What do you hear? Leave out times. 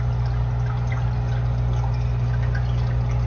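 Aquarium water trickling and bubbling with a steady low hum underneath: an air-driven sponge filter running in the tank.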